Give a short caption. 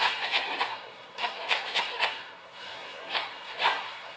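Old wallpaper backing being torn and scraped off a plaster wall by hand.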